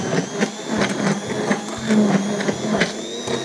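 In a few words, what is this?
immersion blender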